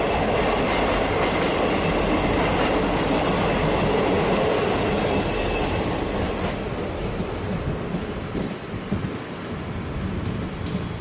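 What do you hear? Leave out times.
Passenger trains passing at close range: a steady rumble of wheels on rail with clickety-clack over the junction's points.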